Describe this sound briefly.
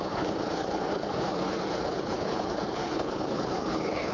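Go-kart engine running at racing speed, heard from the driver's seat as a steady drone that hardly changes in level.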